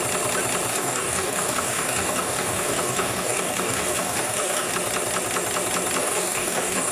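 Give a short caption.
HIGHTEX 7273PLK programmable automatic sewing machine stitching heavy camouflage belt webbing, its needle running at speed in a fast, even rhythm with a steady high whine. It starts abruptly and runs without a break.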